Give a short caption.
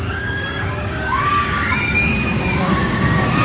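Voices of a crowd at some distance, with high, drawn-out cries gliding up and down.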